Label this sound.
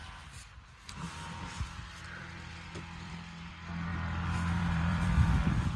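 car engine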